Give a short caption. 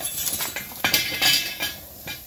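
Metal foundry tools clinking and scraping on pavement beside a crucible.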